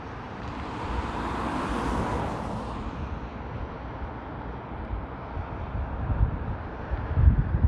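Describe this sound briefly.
Cars passing one by one on the bridge roadway, each a rush of tyre and engine noise that swells and fades, about four passes over a steady city traffic background, on a damp road surface.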